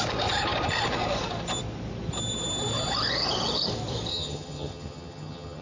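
Electric motor and gears of a Tamiya TLT-1 Rockbuster radio-controlled monster truck whining under throttle in two bursts, the pitch rising in the second, then fading as the truck drives away.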